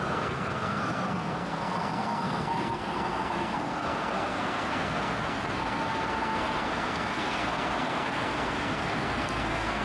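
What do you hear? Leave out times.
Street trams on city-centre track.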